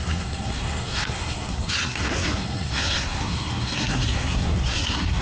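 Outdoor field ambience: a steady low rumble with short, faint chirps and clicks scattered throughout.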